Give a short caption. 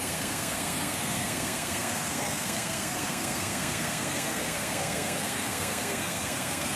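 Large waterfall's whitewater pouring over rocks.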